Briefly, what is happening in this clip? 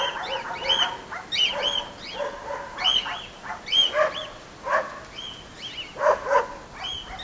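Cockatiels calling: many short chirps and screeching calls in irregular bursts.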